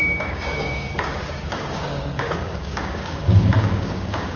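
Table-tennis rally: a celluloid-type ping-pong ball clicking back and forth between rubber-faced paddles and bounces on a Donic table, about one sharp click every half second, the loudest near the end.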